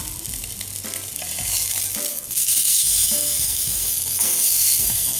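Tuna loin searing in a very hot frying pan: a steady sizzle with a few light clicks of metal tongs, surging suddenly about two seconds in as the block is turned onto a fresh side, then easing off.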